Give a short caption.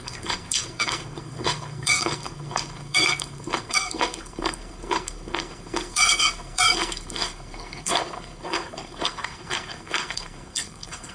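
Close-miked chewing of crunchy marinated jellyfish: a dense run of short, crisp crunches and wet clicks, with chopsticks now and then clicking against the plate.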